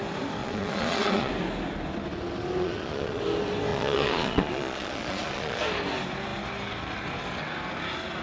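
Dirt-track race trucks running at racing speed as the pack passes, the sound swelling and fading with each pass-by, with a single sharp crack about halfway through.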